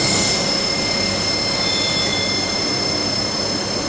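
CNC vertical machining centre running, its spindle milling a clamped steel part under coolant spray: a steady hiss of machinery with a few faint steady high whines.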